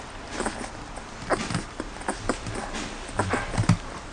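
Three-week-old German wirehaired pointer puppies suckling at their mother, making irregular wet smacking and clicking sounds several times a second.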